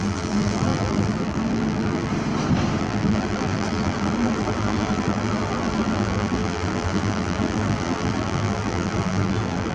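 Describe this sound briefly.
Heavy diesel engine of a UD Trucks Quester self-loader truck running steadily at the loading site.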